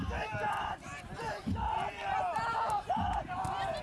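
Several young voices shouting and cheering over one another, over a low drum beat about every second and a half: the timekeeper's drum counting the stones of a jugger match.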